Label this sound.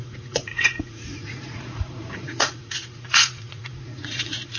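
plastic container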